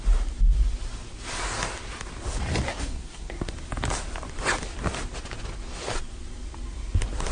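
Dull thumps, about half a second in and again near the end, with rustling and clicking in between, close to the microphone.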